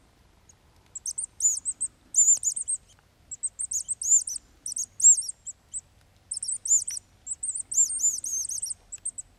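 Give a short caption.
Classic wooden mouse-squeak predator call (myškovačka) blown in short, very high squeaks that arch up and down in pitch, coming in quick clusters with short pauses. It imitates a mouse's squeaking to lure foxes and other predators.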